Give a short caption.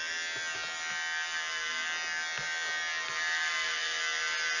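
Corded electric hair clipper buzzing steadily as it shaves hair off a scalp.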